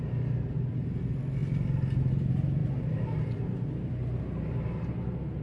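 Road traffic passing: a motor vehicle's engine drone that grows louder about one and a half seconds in and then fades.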